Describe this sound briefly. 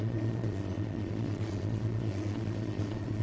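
Steady loud hum of a kitchen ventilation fan.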